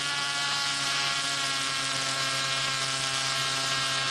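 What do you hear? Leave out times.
A T-28 model airplane's motor and propeller whining steadily, heard from a camera mounted on the plane. The pitch steps up and down several times as the throttle changes. A rush of wind noise over the microphone sits over it all.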